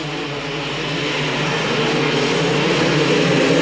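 A pack of motocross bikes revving together at the start and pulling away, the massed engines getting steadily louder.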